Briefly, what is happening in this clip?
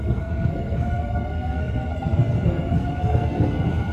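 Nankai electric train pulling out of the station: its traction motors whine rising in pitch as it speeds up, over wheel-and-rail rumble.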